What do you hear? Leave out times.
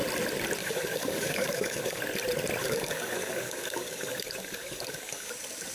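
Scuba diver breathing through a regulator underwater.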